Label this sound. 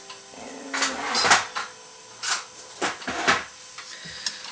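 tool handling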